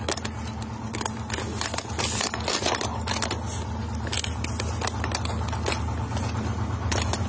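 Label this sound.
handling noise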